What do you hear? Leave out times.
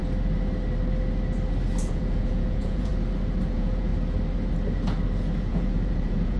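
Cabin noise of a moving autonomous city bus: a steady road and drivetrain rumble with a constant whine running under it, and a few faint ticks.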